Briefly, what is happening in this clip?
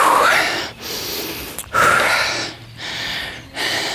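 A woman breathing hard from exertion during fast split squats.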